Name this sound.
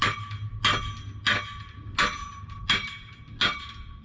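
hammer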